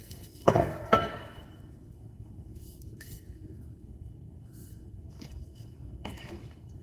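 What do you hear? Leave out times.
Chicken broth poured into a hot oiled pan of toasted rice and onions.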